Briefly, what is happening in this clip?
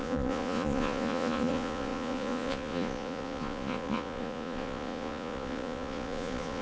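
Honeybee colony buzzing around opened hive boxes: a steady wavering hum, swelling as individual bees fly close past. A few sharp knocks stand out along the way.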